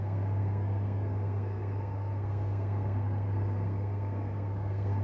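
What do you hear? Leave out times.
Steady low hum of a room heater running.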